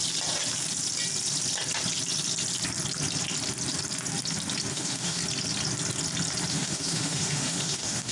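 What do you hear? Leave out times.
Chopped garlic sizzling in hot oil in a wok, stirred with a metal spatula.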